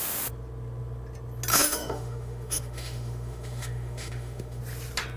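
Air hissing out of a bicycle tire's valve as the tube is let down, stopping about half a second in. Then the tire is worked off the metal rim with rubbing and light clinks, and a sharp clank with a brief ring about one and a half seconds in.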